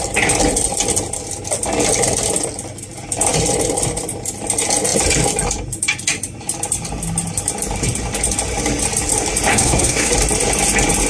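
Small motorized cat toy running: a steady, rapid mechanical rattling and clicking.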